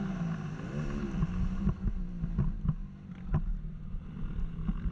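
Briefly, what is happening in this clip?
Honda CRF250's single-cylinder four-stroke engine racing on a motocross track, its pitch rising and falling over and over as the rider opens and closes the throttle, heard from a helmet-mounted camera.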